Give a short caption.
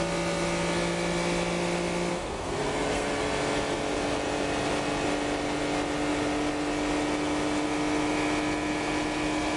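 Austin-Healey 3000's straight-six engine heard onboard at racing speed, holding a steady note on the straight.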